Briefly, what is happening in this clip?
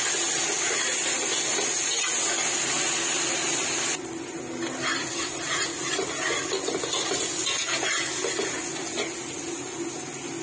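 Chopped onions and curry leaves sizzling in oil in a stainless steel pot while a metal spatula stirs them, scraping against the pot.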